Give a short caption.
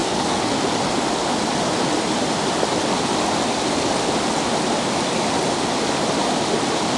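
River water rushing over rocks and a waterfall, a steady, even rush.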